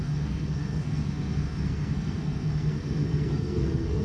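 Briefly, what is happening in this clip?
Cabin noise of a Boeing 787-9 airliner taxiing: a steady low rumble and hum from the engines and the rolling airframe.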